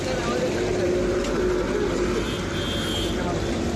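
Busy street-stall ambience: a steady low rumble of traffic and background voices over chicken sizzling in a wok of deep oil, with one sharp click about one and a half seconds in.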